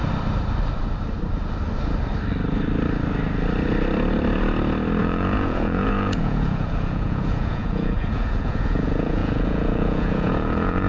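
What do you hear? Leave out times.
Motocross bike engine revving up and easing off again and again.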